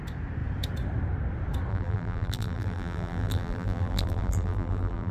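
Hand pruning shears snipping thin woody side shoots off young Chinese quince saplings: a series of short, sharp snips, about one or two a second, over a steady low rumble.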